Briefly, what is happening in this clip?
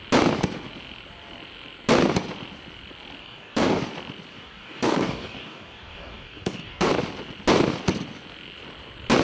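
A 200-shot, 1.25-inch firework battery (cake) firing.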